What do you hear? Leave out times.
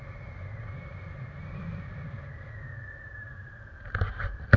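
Wind buffeting the microphone of a selfie-stick camera in flight under a tandem paraglider, a low rushing rumble with scattered gusty knocks. A thin whistling tone runs throughout, slowly rising and falling in pitch.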